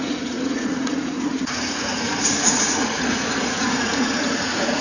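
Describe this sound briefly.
OO-gauge model diesel shunter and its freight wagons running along the layout's track: a steady rumbling whirr of motor and wheels on rail, with a few sharp clicks.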